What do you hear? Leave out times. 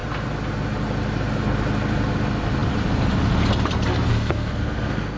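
Car engine idling steadily, while a wrought-iron gate is swung open with a few scrapes and clanks.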